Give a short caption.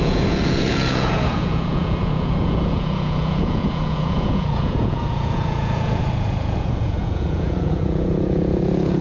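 Small motorcycle engine running steadily while riding, with wind noise.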